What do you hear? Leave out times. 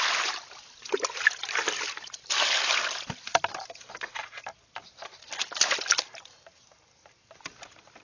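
Water sloshing and splashing in a basin as fish are washed in it, stirred and pushed down under a strainer basket, in several loud bursts with quieter gaps between.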